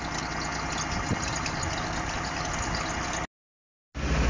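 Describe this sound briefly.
A double-decker bus's rear-mounted diesel engine idling steadily.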